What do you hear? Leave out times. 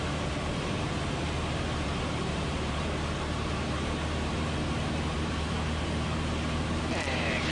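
A Cessna 150's four-cylinder Continental O-200 engine drones steadily in the cockpit in flight, with a constant rush of air.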